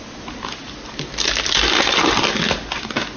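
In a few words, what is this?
card pack wrapper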